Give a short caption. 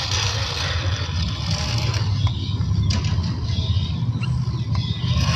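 A 1/10-scale RC rock crawler's small electric motor and gear drivetrain running steadily.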